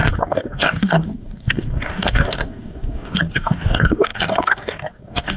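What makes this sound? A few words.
water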